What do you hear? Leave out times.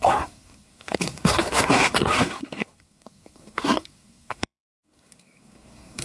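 Handling noise of hands working among an ATV's wiring harness: scattered clicks, knocks and rustles with a faint steady hum between them.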